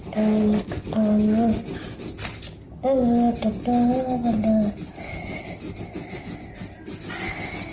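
A colouring pen scribbling on paper in quick back-and-forth strokes, several a second, filling in a shape. In the first half a child hums a few held notes over it.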